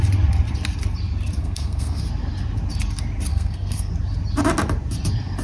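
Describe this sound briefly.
A sheet of origami paper rustling and crinkling as hands fold and crease it on a tabletop.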